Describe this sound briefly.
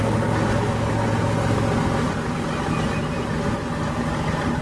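Single-screw tug's 380 hp Caterpillar diesel running under power, a steady low hum with overtones, while the propeller churns the water.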